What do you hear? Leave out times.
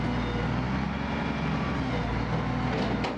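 Engine and hydraulics of a truck-mounted tree spade running steadily as the spade lifts a pine and its root ball out of the ground.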